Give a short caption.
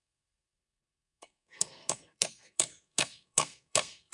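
Hammer driving nails into a bamboo frame.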